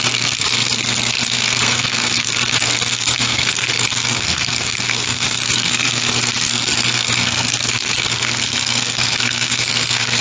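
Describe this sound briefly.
Steady rush of gushing water, a constant hiss full of small crackles, with a faint low hum underneath.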